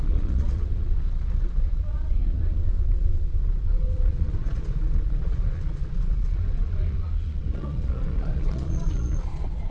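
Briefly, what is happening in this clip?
Open-top double-decker bus driving along a road, its engine running under a heavy low rumble of wind on the microphone.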